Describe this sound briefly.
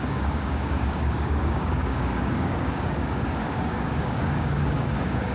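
City street traffic noise: a steady rumble of road traffic.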